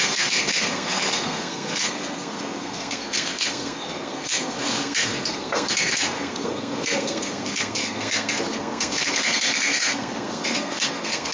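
European goldfinch hen calling: fast runs of short, high, clicky twittering notes, bunched at the start and again around nine and a half seconds in, with scattered single notes between.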